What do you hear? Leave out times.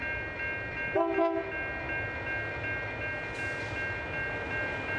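Container freight train hauled by two EF-class electric locomotives approaching and passing: steady high tones as the locomotives near.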